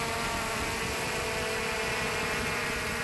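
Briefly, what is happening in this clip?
3DR Solo quadcopter's four electric motors and propellers whining steadily, heard from a camera mounted right beneath them, over a rush of air.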